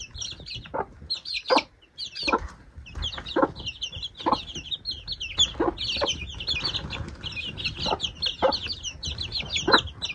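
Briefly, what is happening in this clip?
A brood of young chicks peeping continuously in high, overlapping cheeps.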